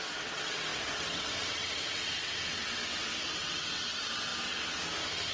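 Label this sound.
dust extractor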